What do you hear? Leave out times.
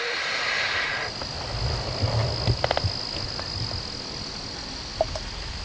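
Steady high-pitched insect chirring over a quiet outdoor background.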